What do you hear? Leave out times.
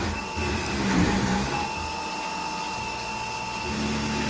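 Mikini 1610L CNC mill cutting 6061-T6 aluminium with a 3/16-inch flat end mill under flood coolant, at full feed.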